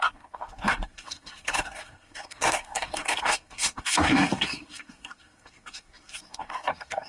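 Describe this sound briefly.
Scattered clicks, knocks and rustles from hands handling a TV's LCD panel and its metal side brackets during reassembly.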